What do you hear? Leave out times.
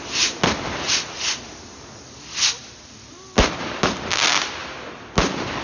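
Funke 15-gram star rockets launching with hissing whooshes and bursting in about five sharp bangs.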